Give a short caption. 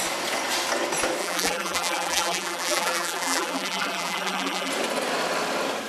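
Metalworking machinery in a small workshop as steel parts are ground and pressed: a steady, harsh machine noise with many sharp metallic clicks and a few low knocks.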